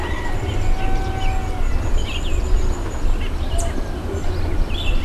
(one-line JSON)
{"title": "Chemin Lisiere de la Foret, Réunion - 20181116 150328 lg78rurv1953 chemin lisière de la foret AMBIANCE SONORE CILAOS", "date": "2018-11-16 15:03:00", "description": "Enregistrement sonore.Quartier du Matarum, CILAOS Réunion. On a ici La Réunion des oiseaux de la forêt avec ceux des jardins, le bull bull de la Réunion (merle-pei) avec le bull bull orphée (merle-maurice, celui qui domine), plus les autres oiseaux tels le cardinal, la tourterelle malgache, les oiseaux blancs et oiseaux verts, les tec tec, au loin, des martins, des becs roses, avec un peu de coq et de chiens, et de la voiture tuning. Par rapport aux années 1990 même saison, cette ambiance sonore s'est considérablement appauvrie en grillons diurnes. Il ya des abeilles. On n'entend pas vraiment de moineaux.", "latitude": "-21.13", "longitude": "55.48", "altitude": "1318", "timezone": "GMT+1"}